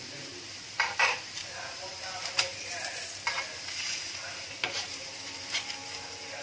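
Flat wooden spatula scraping and tapping on a tawa as a dosa is folded over its potato stuffing: half a dozen short strokes, the loudest two about a second in. Faint sizzling of the dosa cooking underneath.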